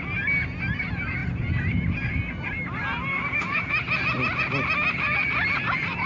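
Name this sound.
goose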